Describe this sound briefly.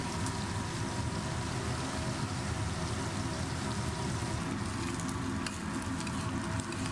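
Bacon strips and beef burger patties sizzling on a flat-top griddle: a steady, dense frying hiss over a low hum.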